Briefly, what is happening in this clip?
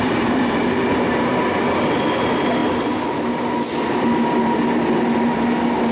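Regional push-pull train of coaches with an E464 electric locomotive at the rear arriving at the platform, growing louder as it comes in, wheels clattering over the rails and squealing steadily.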